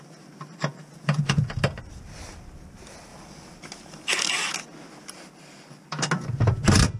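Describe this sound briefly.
Irregular knocks, clunks and scrapes of metal and rubber parts as a gearbox mount is worked loose and taken out from under the car.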